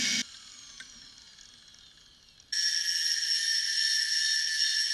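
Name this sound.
angle grinder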